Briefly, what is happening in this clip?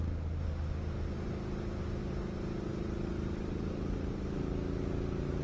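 Triumph Street Scrambler 900's parallel-twin engine through Zard exhaust pipes, under way on the road.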